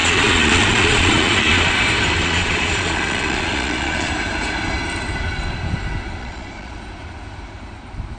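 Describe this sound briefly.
A train of railway track-maintenance machines rolling past on the rails.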